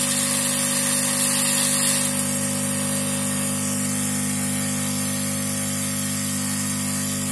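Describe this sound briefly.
Hot air rework station blowing steadily: a constant hiss of air over a low fan hum.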